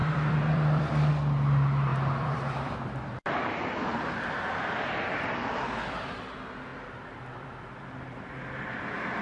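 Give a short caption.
Road traffic: cars passing one after another, the sound swelling and fading.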